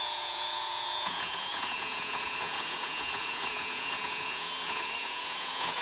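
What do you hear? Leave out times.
Ryobi 18 V One+ cordless pole saw's electric motor and chain running with a steady whine.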